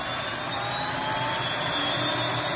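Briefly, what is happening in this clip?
Pilatus PC-12 NG's Pratt & Whitney PT6A turboprop engine starting.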